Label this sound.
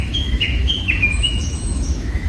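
bird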